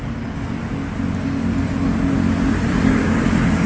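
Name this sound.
motorcycle engine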